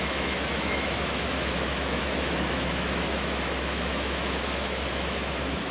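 Steady rushing noise with a deep, constant rumble from a high-speed catamaran ferry's engines and waterjets churning the harbour water; the rumble dips briefly near the end.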